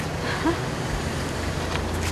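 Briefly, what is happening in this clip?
Diesel pickup truck's engine running with a steady low hum as the truck drives slowly along the street.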